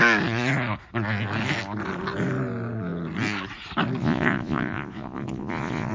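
Two dogs play-fighting, growling almost continuously with wavering pitch, with a few short breaks.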